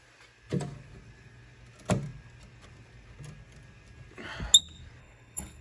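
Knocks and a short creaking scrape from hands working at an old wood-framed basement window to open it: three sharp knocks, with a brief squeak about four and a half seconds in.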